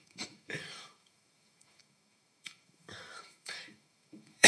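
A person's breathy, stifled laughter in short bursts, with a louder burst near the end.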